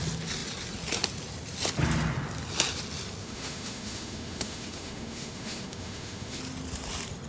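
Footsteps crunching and rustling through dry leaves and undergrowth, with sharp snaps of twigs now and then.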